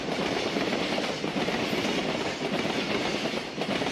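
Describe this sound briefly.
A container freight train's wagons rolling past on the rails: a loud, steady rumble and rattle with regular wheel clicks.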